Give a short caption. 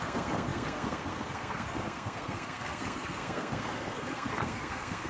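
Steady wind rush and road noise on a moving motorcycle, with the motorcycle's engine and passing traffic underneath.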